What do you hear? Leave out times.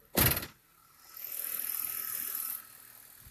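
A sharp knock.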